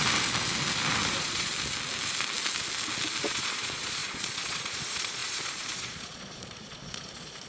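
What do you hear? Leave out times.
Beef burger patty sizzling on a hot stone slab over an open wood fire, with the fire crackling and popping.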